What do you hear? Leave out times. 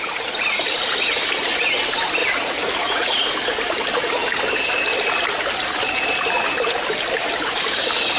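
A steady trickle of flowing stream water.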